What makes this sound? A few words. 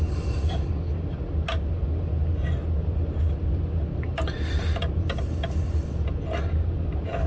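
fret rocker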